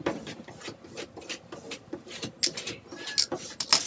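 Quick, irregular scraping and rubbing strokes of a plastic applicator smoothing a vinyl wall graphic flat against the wall to press out air bubbles.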